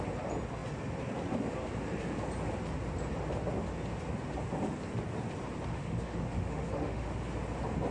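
Steady running noise of a Tobu Tojo Line commuter train at speed, heard from inside the carriage: an even low rumble of wheels on rail.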